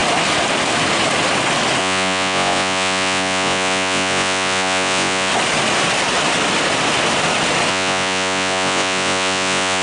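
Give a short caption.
Heavy rain mixed with hail pelting down on a car roof and garden foliage.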